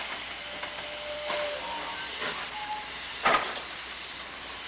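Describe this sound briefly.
Sierra Railway No. 28 steam locomotive hissing steam steadily, with scattered metallic clanks and knocks.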